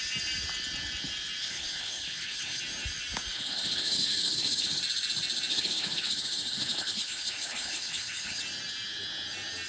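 Forest insects trilling: a steady high chorus, with one much louder high-pitched insect call that swells about four seconds in, then breaks into pulses that slow and fade away.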